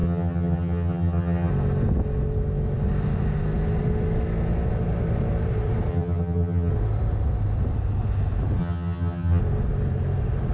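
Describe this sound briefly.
Honda CMX 500's parallel-twin engine running steadily while riding, with small drifts in pitch, over a steady rush of wind and road noise.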